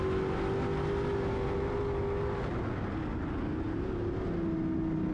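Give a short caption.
Stadium Super Truck's V8 engine racing flat out, its pitch climbing as it accelerates and dropping back again and again as the driver lifts and gets back on the throttle.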